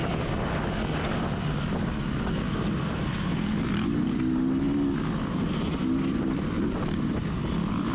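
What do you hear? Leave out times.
Yamaha motocross bike engine heard from on board, revving up and falling back again and again as the rider works the throttle and gears around a dirt track, under a constant rumble of wind and engine noise.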